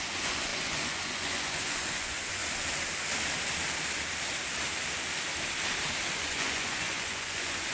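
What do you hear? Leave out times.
Waterfall swollen with spring snowmelt runoff, pouring down a steep rock face.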